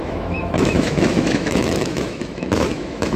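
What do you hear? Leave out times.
Fireworks display.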